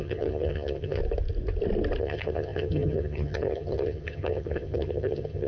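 Underwater ambience heard through a submerged camera: a steady, muffled low rumble of moving water with many scattered sharp clicks and crackles.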